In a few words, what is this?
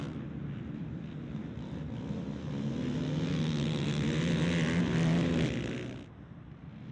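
ATV engine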